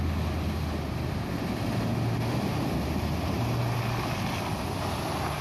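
Lexus GX470 SUV's V8 engine running steadily as it drives through a shallow creek, water splashing and washing around its tyres as it comes up close.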